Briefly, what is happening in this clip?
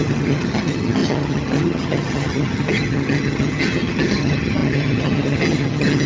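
Train cars rolling past, with steady rumbling and rapid wheel clicks over the rail joints.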